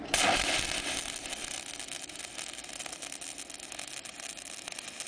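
Stick-welding arc from a Dedra DESI200 inverter welder running a 3.25 mm coated electrode at 150 A. The arc strikes sharply about half a second in, loudest at the strike, then crackles and hisses steadily as the electrode burns.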